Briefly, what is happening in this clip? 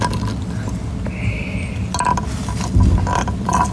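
Scattered hard clicks and knocks of plastic toy horse figurines being moved on concrete paving.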